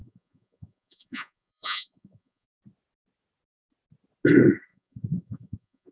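A few faint mouse clicks, then about four and a half seconds in a louder short throat noise from the man at the computer, followed by faint low mumbling.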